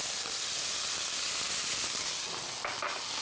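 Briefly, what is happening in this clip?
Diced carrots, celery, leek and onion sizzling as they roast in a hot frying pan.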